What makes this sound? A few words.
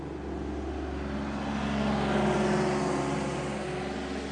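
vehicle engine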